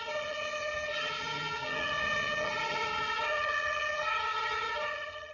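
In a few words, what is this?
fire engine siren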